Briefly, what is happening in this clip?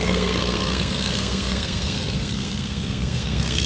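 Dune buggy engines running and revving as the buggies drive through sand, the pitch climbing and falling several times.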